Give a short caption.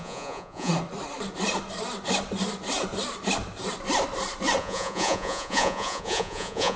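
Hand crosscut saw cutting across a beech board in steady back-and-forth strokes.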